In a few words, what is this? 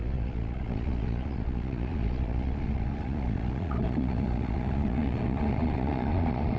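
diesel train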